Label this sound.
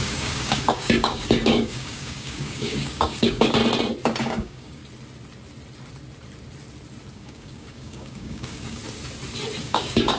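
wok frying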